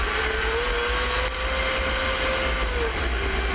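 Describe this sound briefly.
Winged dirt-track sprint car's V8 engine at racing speed, heard from the car itself.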